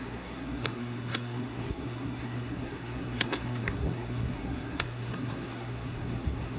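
Steady low mechanical hum, like a fan, with a few sharp clicks from hoof-knife work on a horse's hoof sole. A burst of low rumbling comes near the end.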